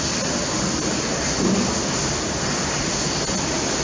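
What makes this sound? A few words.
water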